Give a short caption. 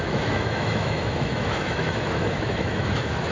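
Double-stack intermodal freight cars rolling past at speed: a steady, loud rumble of steel wheels on the rails.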